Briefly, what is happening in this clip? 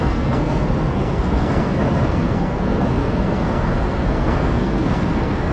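Freight train rolling past close by: a loud, steady rumble and rattle of wagon wheels on the rails.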